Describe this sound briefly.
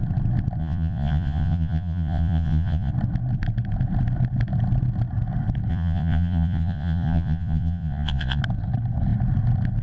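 Riding noise of a mountain bike heard from a camera mounted on the bike: a loud, steady rumble of wind buffeting and knobby tyres rolling over mud and wet leaves.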